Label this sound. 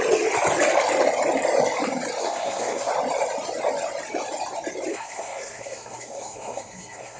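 waterfall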